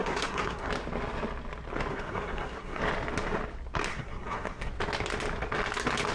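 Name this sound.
plastic bag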